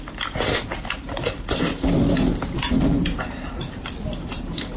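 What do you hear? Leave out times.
Close-miked mouth sounds of eating spicy braised fish with chopsticks: wet chewing, lip-smacks and slurps.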